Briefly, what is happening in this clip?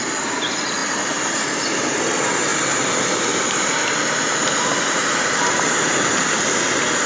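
Coleman 533 pressurised liquid-fuel stove burning with a steady rushing hiss under a saucepan.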